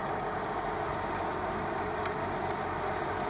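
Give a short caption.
Holder A55 tractor's diesel engine running with a Röll double-drum rotary mulcher spinning as it cuts grass.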